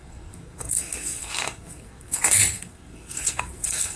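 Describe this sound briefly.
Short pieces of rubber hose being cut with pliers.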